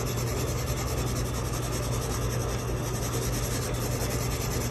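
White colored pencil rubbing over blue construction paper in light shading strokes, a faint steady scratching.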